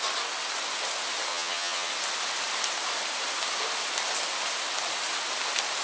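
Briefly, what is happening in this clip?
Light rain falling steadily: a continuous even hiss with many small, separate drop taps scattered through it.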